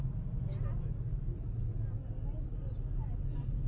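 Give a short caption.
Busy street ambience: passers-by talking over a steady low hum of traffic.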